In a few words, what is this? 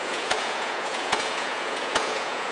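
forging hammer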